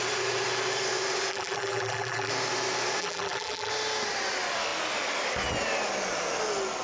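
Festool track saw cutting through a wood panel along its guide rail, with a dust extractor drawing through the attached hose: a steady motor whine, then about halfway through the saw is switched off and spins down, its pitch falling over the next few seconds.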